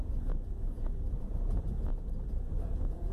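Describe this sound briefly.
Car cabin noise while driving over a cobblestone street: a steady low rumble with frequent small knocks and rattles.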